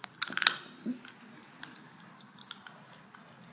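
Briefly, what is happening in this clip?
Dog chewing and gnawing on something held between its paws.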